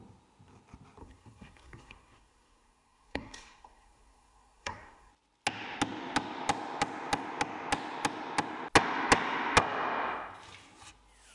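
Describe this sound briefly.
A bow-tie (butterfly) key is knocked into its glued mortise.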